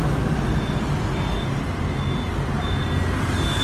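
Steady low rumble of street traffic, with a faint high beep repeating about every two-thirds of a second.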